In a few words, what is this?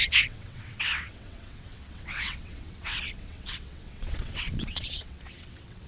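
starling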